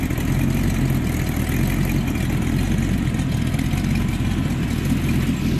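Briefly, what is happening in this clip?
Carbureted V8 in a bodiless Lotus Esprit chassis, running through short upturned mufflers.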